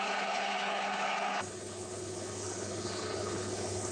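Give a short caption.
Metal lathe running steadily while turning a metal roller with a cutting tool.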